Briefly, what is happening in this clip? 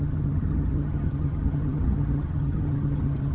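Steady low rumble of a car's engine and tyres on the road, heard from inside the cabin while driving at motorway speed.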